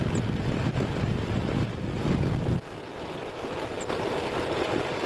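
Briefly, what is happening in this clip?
Diesel engine running with a steady low drone.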